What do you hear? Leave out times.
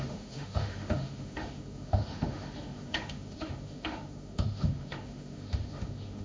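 Sporadic light clicks and taps of a frying pan being wiped out with a towel and refilled with fresh oil, over a steady low hum.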